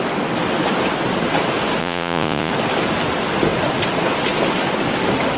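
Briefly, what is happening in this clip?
Fast, shallow rocky stream rushing steadily over stones close to the microphone.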